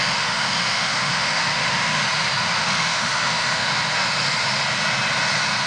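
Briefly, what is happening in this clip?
Airbus A320 jet engines at taxi power: a steady whine over a rushing hiss.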